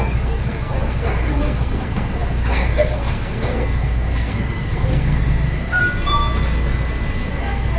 Central Cross-Island Highway, 花蓮縣富世村 - In convenience stores
In convenience stores, The weather is very hot
Binaural recordings